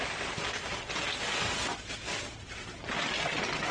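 Takeout food packaging crinkling and rustling as it is handled, with many small sharp crackles, louder near the end.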